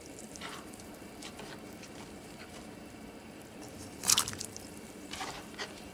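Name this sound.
splashing water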